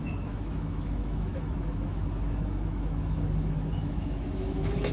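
Steady low hum of a Kawasaki C151A metro train standing at a station platform, mixed with the bustle of passengers moving past. A few sharp clicks come near the end.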